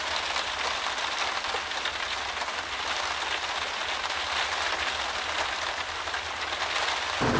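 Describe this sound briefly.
Steady rain falling on hard ground, an even hiss.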